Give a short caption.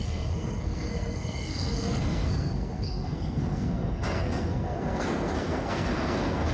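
R142A subway train approaching along the track, its wheels squealing on the rails in several steady high tones over a rumble that grows louder.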